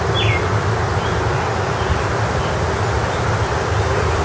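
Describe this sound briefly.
A small bird calling.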